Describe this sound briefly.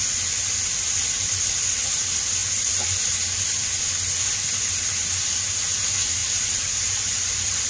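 Beef ribs and sliced onion frying in oil in a pan, a steady sizzle.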